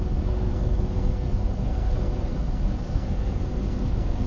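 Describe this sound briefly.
Bizon BS Z110 combine harvester running steadily while harvesting, heard from inside its cab: a constant loud drone with several steady tones over it.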